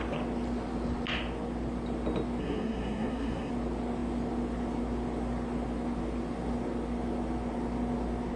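Plastic screw cap twisted off a cooking-oil bottle with small clicks, then set down on the table with a sharp tap about a second in. After that, cooking oil is poured slowly into a glass of water, a faint steady pour over a low steady hum.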